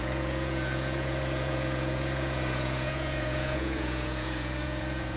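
John Deere 1025R compact tractor's three-cylinder diesel engine running steadily while the loader works, with a thin steady whine above the engine note.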